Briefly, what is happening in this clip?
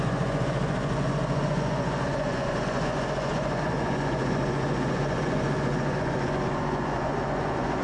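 Diesel engine of a 1979 Bantam C-366 excavator idling steadily, a constant low hum with no change in speed.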